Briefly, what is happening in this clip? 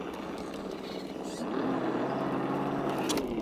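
Electric motor and gears of a 1:10 RC scale crawler whining as it climbs a rock step, the pitch rising and falling with the throttle.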